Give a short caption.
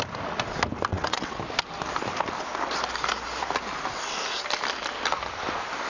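Ice skate blades carving and scraping across the ice, with bursts of hissing scrape and many sharp clicks and knocks from hockey sticks and contact in play.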